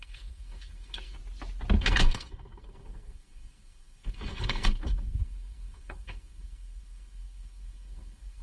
Refridgerator or Car door
Me opening a refrigerator door